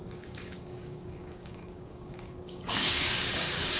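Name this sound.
faucet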